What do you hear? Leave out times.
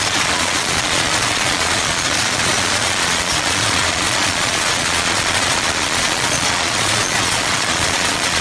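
Steady rush of a small artificial waterfall, with a few faint high chirps now and then.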